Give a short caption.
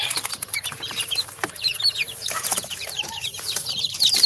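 Young chicks peeping and chirping in short falling calls.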